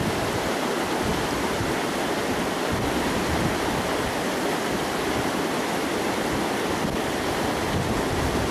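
Steady rush of the fast-flowing Copper River running over rocks.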